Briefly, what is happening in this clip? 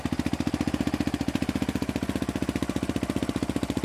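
Yamaha Raptor 700R's fuel-injected single-cylinder four-stroke engine idling steadily through a GYTR aftermarket exhaust.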